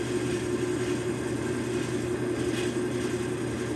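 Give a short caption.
Metal lathe running with its tool cutting the hub of a pulley held in the chuck: a steady motor and gear hum under a rough, scratchy cutting noise.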